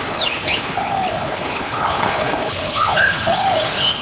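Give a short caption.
Several wild birds calling and singing at once, with short chirps, whistled notes and quick high sweeps, over a steady hiss of outdoor background noise.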